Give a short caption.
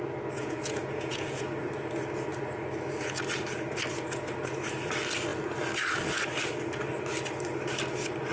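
Paper pages of a booklet being turned and handled: a few short rustles and scrapes, spread out with long gaps between them, over a steady low hum.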